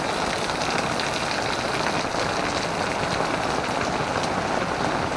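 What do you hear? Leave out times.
Heavy rain falling steadily, a dense, unbroken spatter of drops hitting an umbrella overhead.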